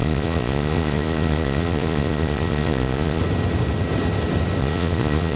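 Helicopter engine and rotor noise heard from inside the cabin in flight: a steady drone with a faint high whine over it.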